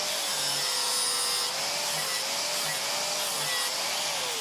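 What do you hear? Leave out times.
Angle grinder with an 80-grit flap disc grinding the cutting edge of a steel lawn mower blade back to a semi-point.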